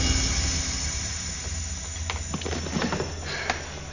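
Low hum of a sci-fi energy machine dying away after a blast, fading steadily, with a few faint clicks and taps in the second half.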